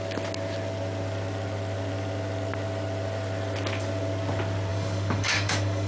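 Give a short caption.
Steady low electrical hum.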